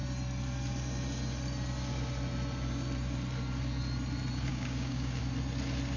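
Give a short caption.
Sany SY50U mini excavator's diesel engine running steadily while working a Mongo hydraulic flail mulcher.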